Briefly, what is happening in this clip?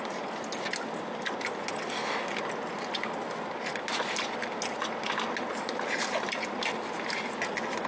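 Forks clicking and scraping against takeout food containers as the last bits of food are picked out, with some chewing; the clicks come irregularly, many small sharp ticks, over a steady background hiss.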